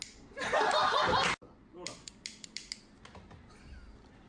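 A person's loud voice for about a second, then an abrupt cut to a quieter stretch of scattered sharp clicks.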